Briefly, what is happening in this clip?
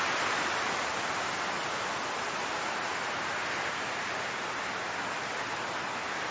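Wind blowing through tall grass.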